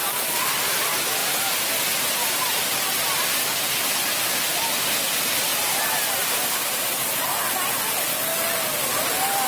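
Ground-level fountain jets spraying up and splashing onto wet paving, a steady hiss of water, with the voices of a crowd and children over it.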